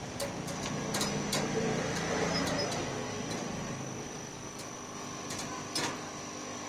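Scattered light clicks and ticks over a steady background hum with a faint high whine.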